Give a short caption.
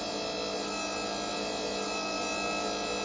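Philips electric pasta maker running, its motor humming steadily while the paddle mixes flour with egg and water into crumbly dough; the pitch wavers slightly as the paddle works.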